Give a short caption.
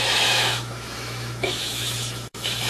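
Person blowing up a rubber balloon by mouth.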